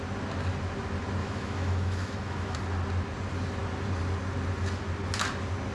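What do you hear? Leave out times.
Steady low hum of kitchen machinery, with a few light clicks and knocks of steel pans and utensils being handled at a stainless steel prep counter.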